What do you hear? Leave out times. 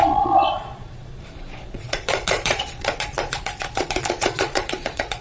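Wire whisk beating egg and sugar in a plastic bowl until the sugar dissolves: a rapid run of faint light clicks as the wires strike the bowl.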